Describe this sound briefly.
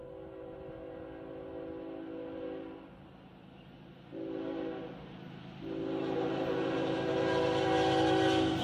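Horn of a Norfolk Southern ES44AC diesel locomotive sounding the grade-crossing signal as the train approaches: long, long, short, long.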